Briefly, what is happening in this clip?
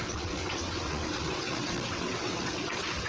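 Paruppu vadai deep-frying in a pan of hot oil: a steady, fairly faint sizzling bubble with scattered small crackles.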